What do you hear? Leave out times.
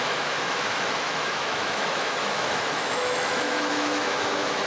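An EP09 electric locomotive with passenger coaches rolls in along the platform and comes to a stand.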